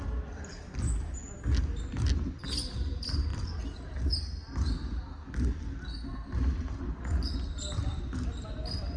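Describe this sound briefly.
Basketball bouncing and sneakers squeaking on a hardwood court in a large, echoing gym, with players' voices behind.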